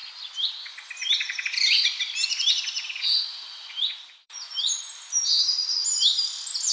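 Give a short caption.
Recorded birdsong used as a background track.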